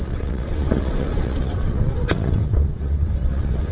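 Aerial fireworks shells bursting, with sharp cracks a few times (the strongest about two seconds in) over a steady low rumble.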